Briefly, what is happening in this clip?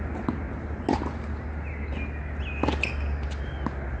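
Tennis ball being hit back and forth in a doubles rally: sharp pops of ball on racket strings and court.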